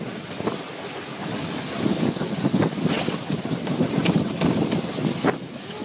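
Funchal wicker toboggan sliding down the asphalt street, its wooden runners scraping and rattling over the road surface, with wind on the microphone.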